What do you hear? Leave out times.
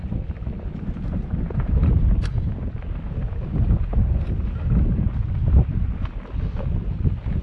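Wind buffeting the microphone of a mountain bike rolling down an enduro trail, with sharp knocks and rattles from the bike over rough ground now and then.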